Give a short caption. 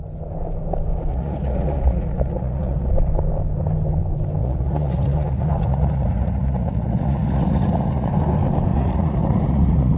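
Mercedes-AMG G63's twin-turbo V8 running steadily as the SUV drives along a dirt track.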